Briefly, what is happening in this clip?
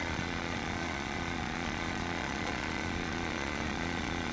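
Ryobi RYi1000 inverter generator's engine running steadily.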